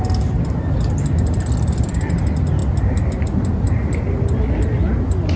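Wind rumbling on the microphone, with scattered light clicks from a fishing reel as a hooked carp is played.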